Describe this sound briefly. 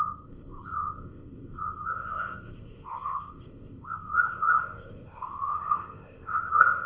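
Bird calls.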